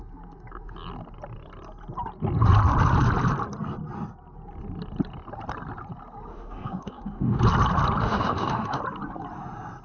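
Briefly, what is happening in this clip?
Scuba diver breathing through a regulator underwater.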